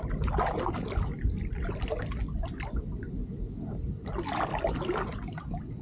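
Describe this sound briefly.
Kayak paddle strokes.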